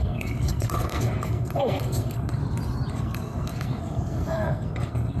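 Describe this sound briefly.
Pickleball rally: sharp, irregular pocks of paddles striking the hollow plastic ball and the ball bouncing on the hard court, over a steady low hum.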